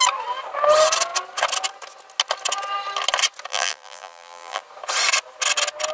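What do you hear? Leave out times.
Cordless drill-driver driving screws through washers into a board in short bursts of varying length, its motor whine rising in pitch as it spins up each time, with sharp clicks and knocks between the bursts.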